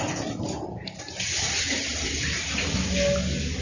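Water running from a kitchen tap into the sink, a faint steady hiss that dips briefly about a second in.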